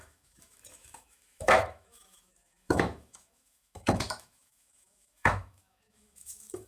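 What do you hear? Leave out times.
DeWalt jigsaw running through a wooden pallet board.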